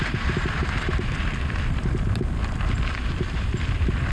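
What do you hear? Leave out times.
Mountain bike riding fast down a dirt singletrack: a steady rumble of tyres on dirt and wind on the microphone, with frequent irregular rattles and knocks from the bike over bumps.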